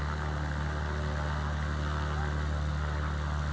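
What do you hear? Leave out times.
Piston engine of a small single-engine plane idling steadily, a deep even drone.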